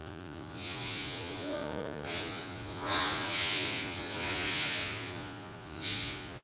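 Scratchy, hissing rubbing as fingers handle and pull at a cut piece of felt, in a few stretches of a second or more, over a faint steady hum.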